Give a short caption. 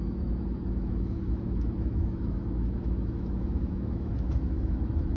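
Mercedes-Benz 300SDL's turbodiesel straight-six heard from inside the cabin.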